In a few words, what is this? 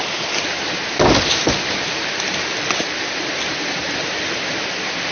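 log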